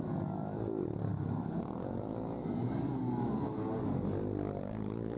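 Racing motorcycles' engines revving hard as they ride along a dirt track, the pitch climbing and dropping several times.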